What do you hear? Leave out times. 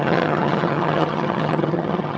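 Helicopter flying overhead with a slung work basket, its rotor and turbine making a steady drone.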